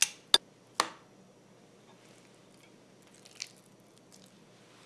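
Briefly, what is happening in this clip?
Sharp metallic clicks of a stainless spring-loaded meatball scoop, snapping each time its squeeze handle releases a portion, several spaced out irregularly.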